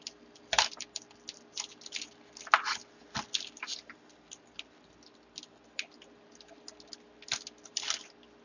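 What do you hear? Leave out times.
Tape being picked at and peeled off a card's paper-and-plastic packaging by hand: irregular crackles, clicks and short tearing rasps.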